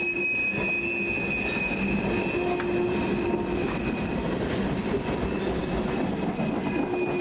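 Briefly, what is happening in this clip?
A freight train of Tropicana insulated boxcars rolls steadily past close by, its steel wheels squealing in high held tones that drift slightly in pitch and come and go over a continuous rumble and clatter.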